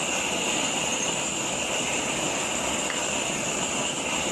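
Canister gas torch burning with a steady roar and hiss, its flame heating the small end of a connecting rod.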